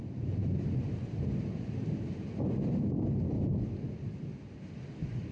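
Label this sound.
thunder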